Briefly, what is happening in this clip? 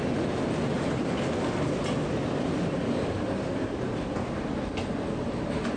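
1994 Thyssen inclined elevator cab running along its sloped track.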